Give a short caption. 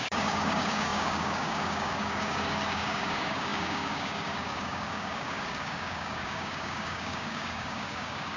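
Steady machine drone of a Claas Lexion 740TT combine harvesting corn, its engine and threshing machinery running together.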